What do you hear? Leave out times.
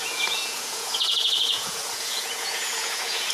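An insect chirping.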